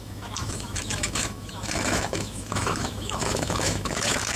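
Close rustling and crinkling handling noise, with a run of irregular clicks and a louder burst of rustle near the end.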